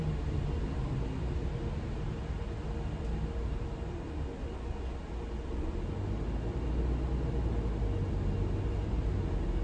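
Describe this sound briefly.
Cabin noise at the rear of a MAN Lion's Intercity LE 13 bus under way: the engine's low rumble mixed with road noise.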